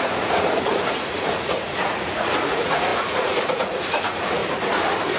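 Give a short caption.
Freight train of open-top coal hopper cars rolling past at close range: a steady rumble of steel wheels on rail, with clicking as the wheel trucks pass over the rail joints.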